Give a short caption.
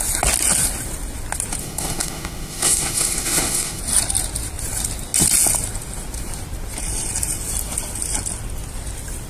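Dry firewood and brushwood being broken and handled: sharp cracks at uneven intervals, with rustling and crackling in between.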